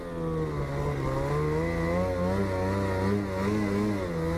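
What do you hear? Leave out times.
Lynx Boondocker snowmobile's two-stroke engine revving up and down continuously under throttle as it is ridden through deep powder.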